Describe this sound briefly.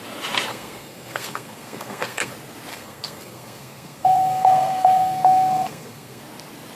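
Rustling and clattering as someone settles into a car seat, a few light clicks.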